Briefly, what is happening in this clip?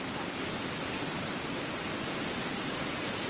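Water rushing steadily over a river weir, an even, unbroken noise.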